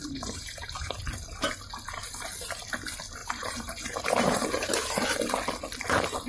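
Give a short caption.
Ladle scooping and pouring thin chicken curry gravy, with faint irregular splashing and dripping and small metal clicks. One sharp knock of metal late on.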